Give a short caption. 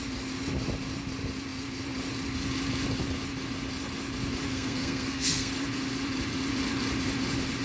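Holland MobileWelder rail-welding truck running with a steady hum while it flash-butt welds a rail joint.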